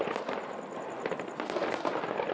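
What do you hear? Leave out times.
Aerial fireworks display: shells bursting in an irregular, continuous run of sharp bangs, over a steady crackle from the burning stars.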